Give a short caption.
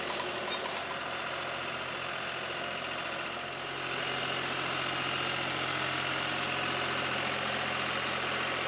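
John Deere 5055D tractor's diesel engine running steadily while driving a rotary tiller through soil.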